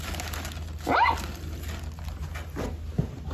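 Hands scooping wet sand in a plastic bag inside a bucket: soft scattered rustling and crinkling of the bag. About a second in, a child's voice gives one short rising squeal.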